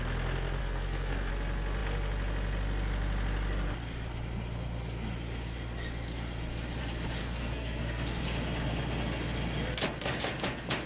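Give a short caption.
Tractor engine running and driving a Jinma 8-inch PTO wood chipper.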